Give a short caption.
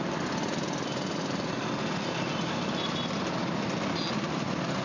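Several vintage two-stroke scooter engines running at once, a steady mixed engine din at low speed.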